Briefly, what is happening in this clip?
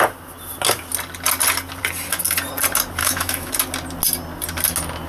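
Small metal clicks of a screwdriver prying a retaining clip off a Makita cordless circular saw.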